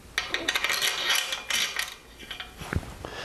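Steel main-cap bolts clinking and rattling against the main bearing cap of a small-block Chevy as they are set into its bolt holes: a quick run of small metallic clicks lasting about two seconds. A single knock follows near the end.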